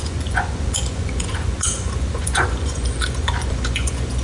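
A person chewing Swedish Fish gummy candy, with faint irregular wet clicks from the mouth.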